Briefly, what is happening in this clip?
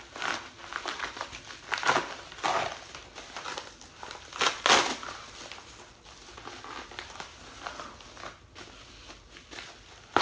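A yellow padded paper mailer being torn open and crumpled by hand.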